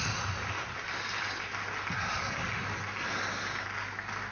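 Congregation clapping in praise, a steady spread of handclaps.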